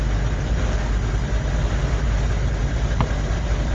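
Third-generation Range Rover's engine running steadily at low speed as the stock SUV crawls over a rocky, rutted off-road trail.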